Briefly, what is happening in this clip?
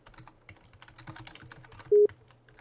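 Skype call tones from the computer.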